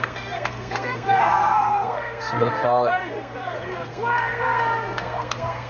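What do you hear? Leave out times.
Indistinct voices at a football game: scattered talk and calls from people around the field.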